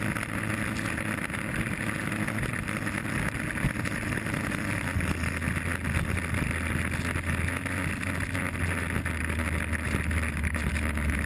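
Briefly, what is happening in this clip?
Inboard engine of a 2.5 Liter Stock hydroplane running at speed, heard from the boat's own deck, with wind and water rushing past.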